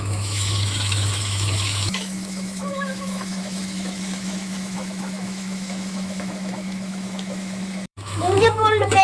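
Chopped tomatoes and onions sizzling in hot oil in a nonstick frying pan, the hiss loudest just after the tomatoes go in and settling to a steadier sizzle. A steady low hum runs underneath.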